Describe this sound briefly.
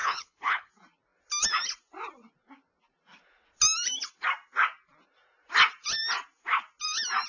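Toy Yorkshire terrier barking.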